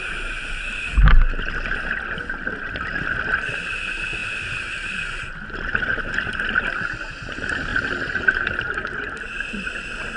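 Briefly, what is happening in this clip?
Underwater sound through a GoPro housing: a scuba diver breathing through a regulator.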